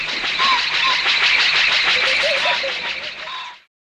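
Field ambience of insects trilling in a dense, rapidly pulsing chorus, with a few short bird chirps. It cuts off abruptly near the end.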